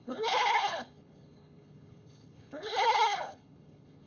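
A goat bleating twice, each bleat under a second long and arching in pitch, about two and a half seconds apart.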